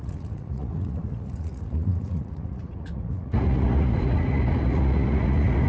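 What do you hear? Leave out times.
Running noise inside a Shinkansen carriage at speed: a steady low rumble.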